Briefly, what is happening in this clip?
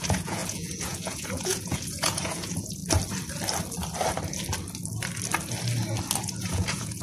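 Hand mixing and kneading wet flour dough for yeasted bread in a bowl: irregular soft, wet working and scraping sounds.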